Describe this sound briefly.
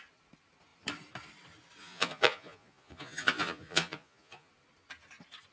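Small plastic clicks and knocks as miniature toy food boxes are handled on a toy fridge's shelves, the fridge's plastic door is swung shut, and a little cardboard box is set down on the table.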